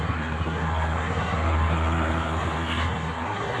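Roadside traffic noise: a steady hiss with a motor vehicle's low rumble under it, the rumble falling away about three and a half seconds in.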